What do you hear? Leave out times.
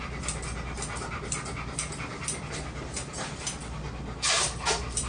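Grooming shears snipping through a golden retriever's coat: sharp clicks at irregular intervals, some in quick runs, with the dog panting.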